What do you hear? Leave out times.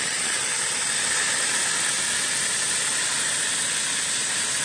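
Brass pop-off safety valves on a small fire-tube live-steam boiler blowing off steam in a steady hiss: the boiler has reached the valves' set pressure of about 80 psi and is venting through them.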